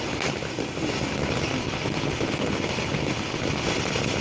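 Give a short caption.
Ground fountain firework burning with a steady, dense crackle and hiss.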